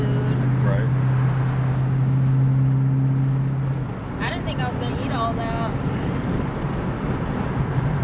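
Cabin drone of a 2020 Dodge Charger Scat Pack's 6.4-litre 392 HEMI V8 cruising at a steady road speed, over tyre and road noise. The low, steady hum drops away a little before halfway through, leaving the road noise.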